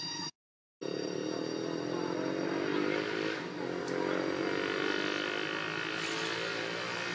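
An engine running steadily, its pitch rising slightly and easing back down. The sound cuts out completely for about half a second near the start.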